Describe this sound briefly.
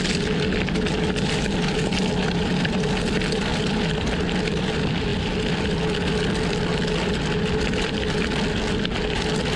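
Gravel bike's Continental Terra Speed 700x40 tyres rolling fast over a gravel track: a steady rumble and hiss with a constant hum under it.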